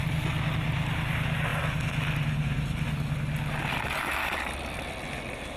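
Home-built chain-drive electric motorcycle on a 72-volt battery pack riding past and away: a steady low hum with tyre noise, a brief rush of noise about three and a half seconds in, then fading as it moves off.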